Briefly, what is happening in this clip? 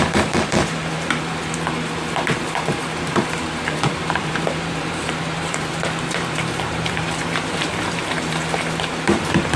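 Metal spoon tapping and scraping against a plastic tub while stirring thick soap batter.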